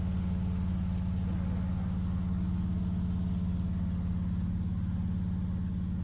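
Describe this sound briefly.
Engine-driven inflator fan running steadily, blowing cold air into a hot-air balloon envelope during cold inflation.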